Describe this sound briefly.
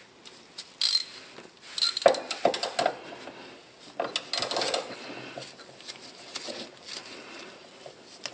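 A hand ratchet with a 10 mm socket clicking in short runs as it turns the fuel filter bracket bolt, with scraping and handling of metal parts.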